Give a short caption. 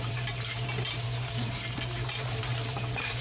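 Small electric motor of a model tractor humming steadily as its slatted roller wheel turns through sand.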